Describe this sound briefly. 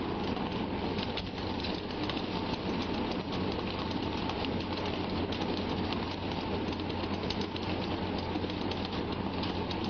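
Dense, steady splashing of a mass of fish thrashing at the surface inside a net, with a boat's outboard engine running underneath as a steady low hum.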